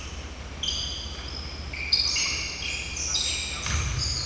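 Basketball shoes squeaking on a hardwood gym floor as players run and cut: a string of short, high squeaks, over a steady low hum. A few low thuds come near the end.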